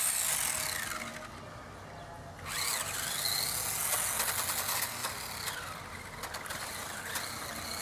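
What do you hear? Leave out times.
Electric motor of an Irontrack MX400 1/4-scale RC motocross motorcycle whining, its pitch rising and falling as the throttle is worked and the bike speeds up and slows.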